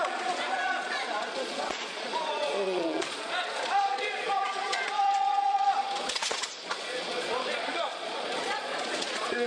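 Armoured béhourd fighters' weapons striking armour and shields in a few sharp impacts, amid shouting voices, including one long drawn-out call midway.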